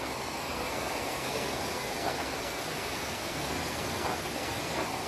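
Water pouring from an artificial rock waterfall into a shallow pool: a steady rushing splash.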